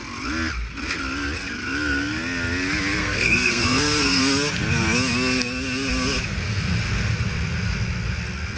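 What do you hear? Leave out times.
Honda CR250 motocross bike's single-cylinder two-stroke engine being ridden, its revs climbing and falling again and again.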